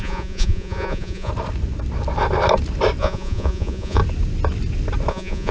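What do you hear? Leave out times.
Handling noise from a camera strapped to a dog's harness as the dog moves.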